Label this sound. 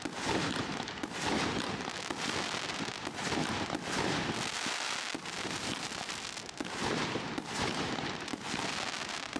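fireworks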